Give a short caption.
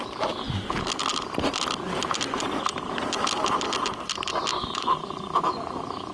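Month-old saluki puppies growling and scuffling as they play-fight.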